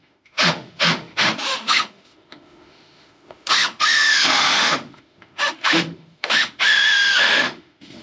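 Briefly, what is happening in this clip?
Cordless drill driving screws into wooden braces on a timber bench frame. About a dozen trigger pulls.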